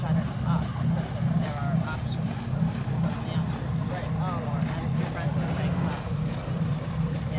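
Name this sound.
boat engine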